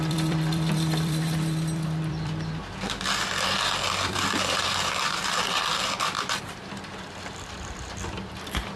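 A guitar chord rings and stops abruptly about two and a half seconds in. A hand-cranked coffee grinder then crunches whole coffee beans in an irregular crackle for about three and a half seconds.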